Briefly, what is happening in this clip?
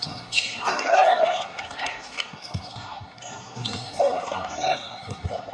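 Basketball being dribbled on a hardwood court, with players and onlookers calling out now and then, echoing in a large gym.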